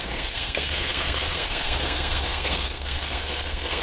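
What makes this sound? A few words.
tin foil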